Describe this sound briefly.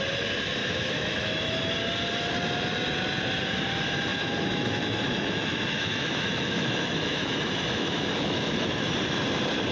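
Zip-line trolley pulleys running along the steel cable.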